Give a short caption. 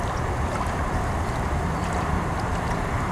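Steady outdoor background rumble of distant traffic or machinery.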